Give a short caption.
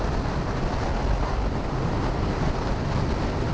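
Sport motorcycle cruising at road speed: steady engine note under heavy wind rush on the camera microphone.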